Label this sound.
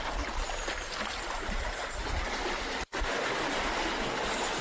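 sea water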